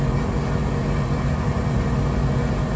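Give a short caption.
VEVOR laser fume extractor running at full suction: a steady rush of air with a low motor hum, measured at around 65 decibels about a metre from the unit.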